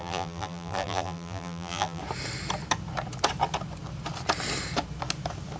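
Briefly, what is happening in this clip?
Handling of a cardboard box as items are packed back into it: scattered knocks, taps and rustles, irregular throughout, over a steady low hum.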